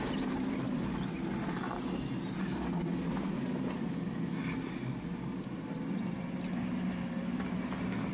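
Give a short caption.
Suzuki Jimny's 1.5-litre four-cylinder petrol engine running steadily at low speed, heard from inside the cabin. Knocks and rattles come as the vehicle jolts over the rocky track.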